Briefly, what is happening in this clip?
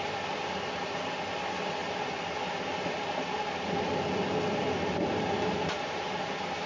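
Steady rushing kitchen hum with a handful of sharp clicks and taps of kitchenware.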